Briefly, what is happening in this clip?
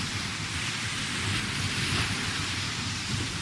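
Steady outdoor background noise: an even hiss with a low, fluctuating rumble and a few faint ticks.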